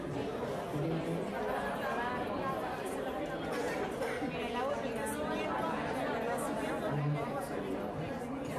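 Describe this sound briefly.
Many people talking at once in a large room: a steady babble of overlapping conversations, with no single voice standing out.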